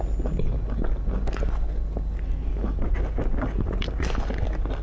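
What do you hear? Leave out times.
Close-miked eating of crumb-topped cream puffs: many small crunches and crackles of the crisp cookie crust as it is bitten and chewed, with soft wet chewing, over a steady low hum.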